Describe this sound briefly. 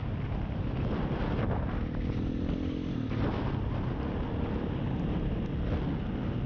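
Dirt bike engines running hard, the throttle opening and closing.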